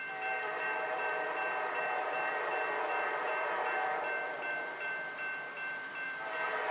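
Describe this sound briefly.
Norfolk Southern GE Dash 9 (D9-40CW) locomotive's air horn sounding the grade-crossing signal as it approaches: two long blasts, a short one, and a final long one. After the last blast the train's rumble continues as the autorack cars pass.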